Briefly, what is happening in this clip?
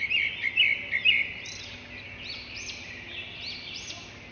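Birds chirping in spells of quick, high calls over a faint steady hum.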